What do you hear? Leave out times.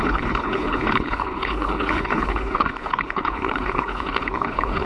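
Steady rolling rumble of a bicycle moving at about 12 km/h over a dirt forest track and worn pavement, mixed with wind noise on the action camera's microphone.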